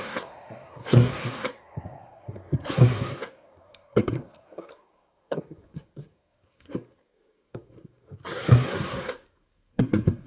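Cordless drill run in about five short bursts, drilling holes in ping pong balls held in a plastic cube, with clicks and knocks of the plastic cube being handled between the bursts.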